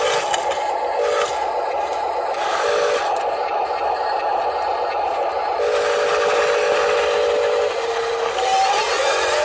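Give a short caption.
Small electric motors of a Huina radio-controlled CAT 960L wheel loader model whine in short stops and starts as it drives its bucket into a pile of gravel, with gravel scraping and crunching.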